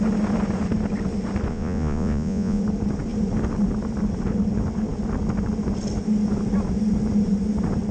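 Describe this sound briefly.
Wind rushing over the microphone of a camera riding at race speed on a road bicycle, mixed with tyre and road noise and a steady low hum.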